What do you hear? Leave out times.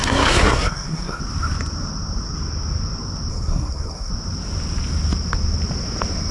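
A hooked smallmouth bass splashing at the surface as it is brought in, with sharp handling clicks.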